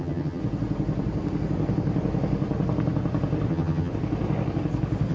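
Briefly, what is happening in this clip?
Aircraft engine noise heard across cuts between clips.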